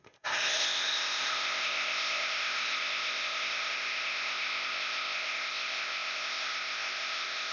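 Festool Domino joiner switched on less than half a second in after a few handling clicks; its motor spins up and then runs steadily with a high whine. It is now on a heavy-duty lead, after a lightweight sander cable could not carry its current, and it keeps running without cutting out.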